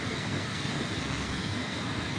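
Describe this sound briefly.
Innovatech P3200 four-headed planetary floor grinder running steadily, its metal-bond diamonds grinding a tile mortar bed off a concrete floor: a constant grinding din with a steady high whine over it.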